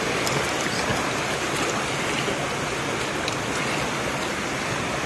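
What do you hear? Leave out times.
Water sloshing and splashing steadily as people wade through a shallow river.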